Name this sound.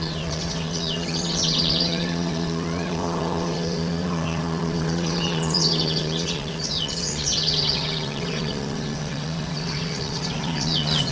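songbird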